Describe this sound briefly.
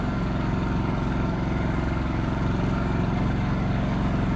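Emergency generator's engine running with no load on the fuel left in the line after the fuel is shut off, just before it stalls out.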